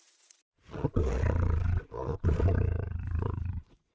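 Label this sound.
lion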